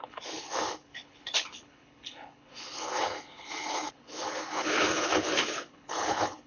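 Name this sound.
slurping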